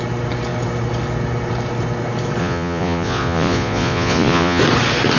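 Rhythmic footfalls on concrete, about two or three a second, growing louder over the last second and a half, over a faint steady outdoor hum.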